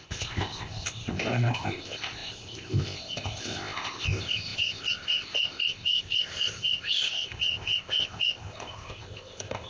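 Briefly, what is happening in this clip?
Duckling peeping.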